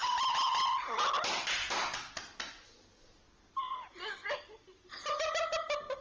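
Young women laughing and giggling in surprise, opening with a high-pitched squeal about a second long, then breathy laughter and more giggling near the end.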